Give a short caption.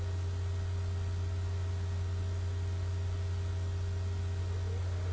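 Steady low electrical hum with an even hiss underneath, the background noise of a poor-quality recording microphone.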